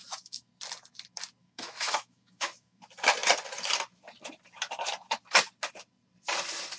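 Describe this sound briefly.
Plastic shrink-wrap being torn and crumpled off trading-card boxes, with foil-wrapped card packs handled: irregular bursts of crinkling with short pauses between them. A faint steady low hum runs underneath.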